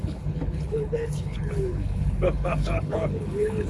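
Fishing boat's engine running steadily, a low rumble, with people talking over it.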